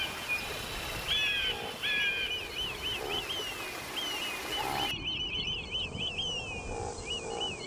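Short, high chirping animal calls repeated in quick runs over a steady background hiss; the hiss drops away abruptly about five seconds in while the chirping carries on.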